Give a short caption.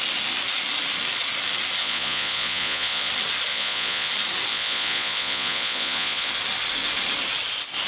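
Electric jigsaw cutting a curved line through a wooden board.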